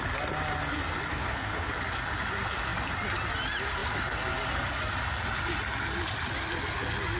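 Steady rushing outdoor noise with faint voices in the distance.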